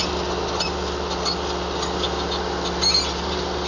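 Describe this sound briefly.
Stand-on mini skid steer running as its one-yard bucket digs into a gravel pile and lifts.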